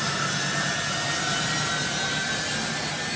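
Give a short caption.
US Air Force C-17 Globemaster III's Pratt & Whitney F117 turbofan engines running close by as the plane taxis: a loud steady jet roar with a high whine that falls slightly in pitch.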